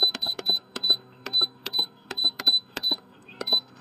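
Instant Pot Duo Mini's control panel beeping at each press of the time buttons while the sauté time is set: a quick run of short high beeps, each with a click, several a second and often in pairs, stopping near the end.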